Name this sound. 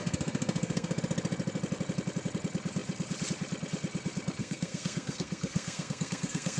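boat engine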